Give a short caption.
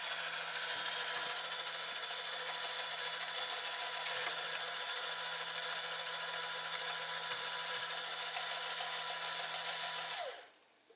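LEGO Power Functions electric motor driving the model's winch, a steady geared whine.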